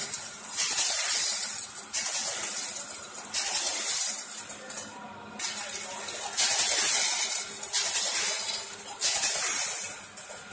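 Multihead weigher running on disposable plastic needles: the needles rattle in repeated surges, each about a second long, roughly every second and a half, as the vibrating feed pans pulse them into the weigh buckets.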